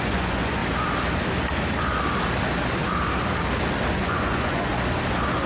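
A crow cawing over and over, short calls about once a second, above steady outdoor background noise, with one sharp click a little over a second in.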